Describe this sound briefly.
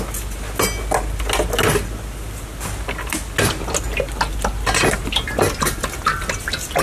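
Knife chopping lemongrass and galangal on a wooden cutting board, in quick runs of sharp knocks with scattered single knocks later.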